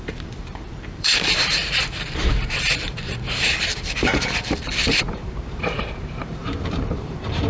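Camera being handled and repositioned close to its microphone: a sharp bump about a second in, then about four seconds of hissy rubbing and scraping with a couple of knocks, which stops abruptly.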